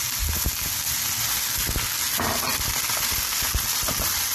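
Sliced green tomatoes, onion and spices sizzling steadily in coconut oil in a non-stick frying pan, with scattered light knocks and clicks as raw prawns are dropped in, a cluster of them about halfway through.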